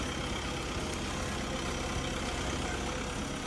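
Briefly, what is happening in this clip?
Bandit SG75 tracked stump grinder running with its cutter wheel grinding a rotten stump.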